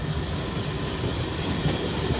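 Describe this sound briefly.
A train rolling along the track.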